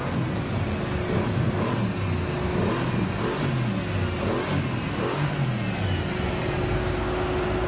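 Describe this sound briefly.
A BMW M6 convertible's engine is revved repeatedly through its quad exhausts, pitch rising and falling.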